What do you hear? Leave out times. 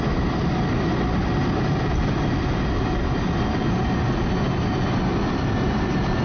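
Steady loud roar heard from inside the cabin of a Boeing 747SP rolling down the runway after landing: jet engine and rolling noise, with a faint engine whine that drifts slightly lower late on.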